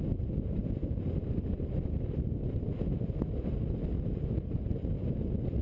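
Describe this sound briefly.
Steady low wind rumble and road noise from a car driving at highway speed, heard through a roof-mounted action camera buffeted by the airflow.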